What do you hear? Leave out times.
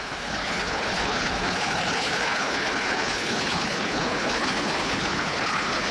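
Freight train wagons rolling past at speed: a loud, steady rumble and clatter of wheels on rail, with a wavering high whine from the wheels.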